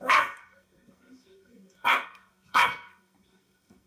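Cairn terrier puppy barking three times: one bark just after the start, then two more close together about two seconds in.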